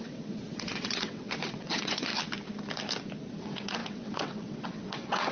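Crinkling of a thin plastic bag and rustling of a cardboard box being handled, in irregular bursts starting about half a second in, with a sharp tap at the very end.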